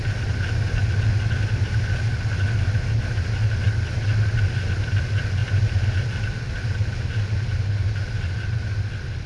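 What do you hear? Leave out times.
Airflow rushing and buffeting over a camera microphone on a paraglider in flight, a steady low rumble.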